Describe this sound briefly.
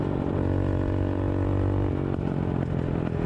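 Performance mini bike's small gas engine running loud under throttle while ridden, its note rising and falling several times as the throttle is opened and eased off.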